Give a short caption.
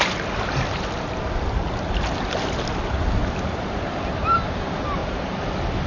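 Ocean surf washing steadily, with wind on the microphone.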